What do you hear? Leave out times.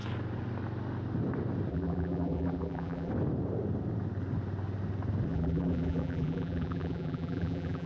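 Bajaj Pulsar 220F's single-cylinder engine running steadily while riding, a constant low hum under a rushing, fluctuating noise of wind and road.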